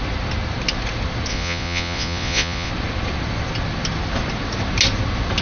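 Light, irregular metallic clicks and ticks as an engine's exposed rocker arms are pushed and rocked by hand, with one sharper click about four and a half seconds in, over a low steady hum. The rockers feel a little squeaky but nothing is grinding.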